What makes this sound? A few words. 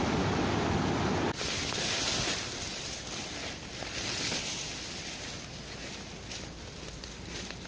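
stream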